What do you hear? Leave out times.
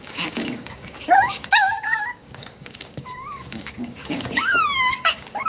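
Seven-week-old Coton de Tulear puppies giving short high-pitched whines and yips.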